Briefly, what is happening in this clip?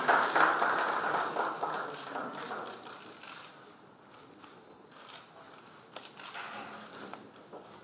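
Audience applauding in two swells.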